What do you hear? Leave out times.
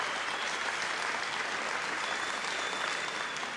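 Audience applauding.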